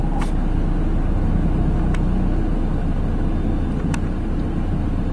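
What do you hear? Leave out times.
A vehicle's engine running with a steady low hum, and a few faint clicks.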